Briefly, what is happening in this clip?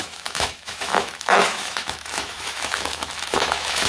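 Crinkly material being handled.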